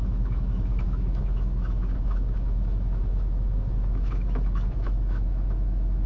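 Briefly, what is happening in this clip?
Semi truck's diesel engine and road noise heard from inside the cab: a steady low rumble while driving.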